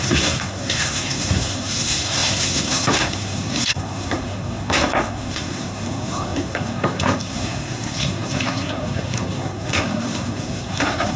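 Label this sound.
aluminium foil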